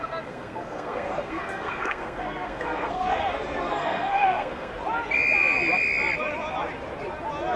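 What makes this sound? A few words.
crowd shouting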